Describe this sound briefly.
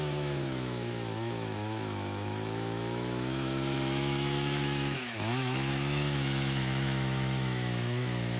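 Gasoline chainsaw running and cutting birch wood.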